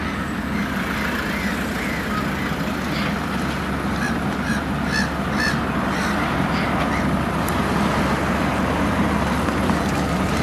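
Geese honking, a run of short calls about one and a half to five and a half seconds in, over a steady low rumble that slowly grows louder.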